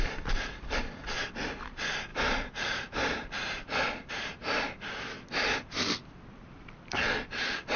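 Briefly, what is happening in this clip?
A person panting hard from running.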